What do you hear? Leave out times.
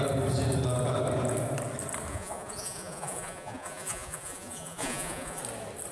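Table tennis balls clicking off paddles and tables in a busy hall.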